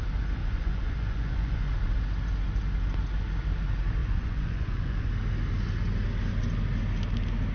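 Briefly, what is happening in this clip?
Steady low road rumble inside a moving pickup truck's cab at highway speed: engine and tyre noise with the truck towing a toy hauler.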